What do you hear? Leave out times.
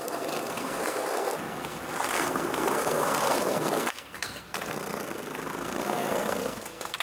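Skateboard wheels rolling over smooth concrete, with sharp knocks of the board hitting the ground now and then.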